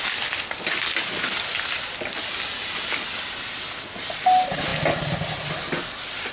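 Aerosol can of purple antiseptic wound spray hissing in long bursts on an elephant's hide, with a brief break about two seconds in. It stops about three and a half seconds in, followed by a few short squirts.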